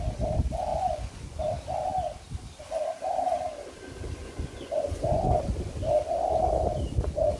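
Spotted doves cooing: a run of short, repeated coo notes, a pause of about a second near the middle, then another run.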